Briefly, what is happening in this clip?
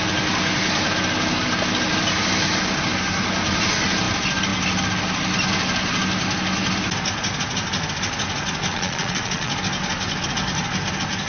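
A boat's engine running steadily with a constant humming note, under an even hiss.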